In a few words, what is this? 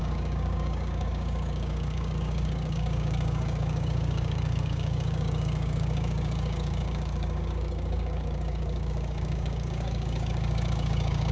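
tractor engine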